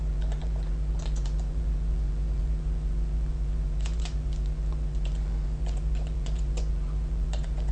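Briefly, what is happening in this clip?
Keys on a computer keyboard being typed in short irregular runs of faint clicks, over a steady low hum.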